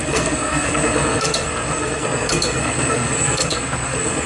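Vintage belt-driven lathe running with its spindle turning, a steady mechanical hum with a sharp tick about once a second. The spindle is running faster than wanted for the D-bit.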